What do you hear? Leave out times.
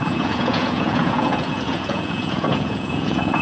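SANY hydraulic excavator's diesel engine and hydraulics running steadily under load as it loads broken rock into a dump truck, with a thin steady high whine.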